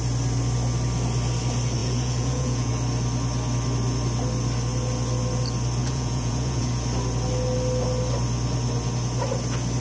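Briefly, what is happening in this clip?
Steady low electrical machine hum from running equipment.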